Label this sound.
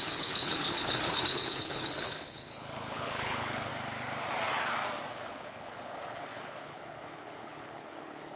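truck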